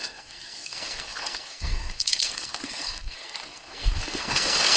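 Wading steps through shallow marsh water among dry reeds: sloshing and splashing, with two heavier steps about two seconds in and about four seconds in, and a brief crackle of dry stalks with the first of them.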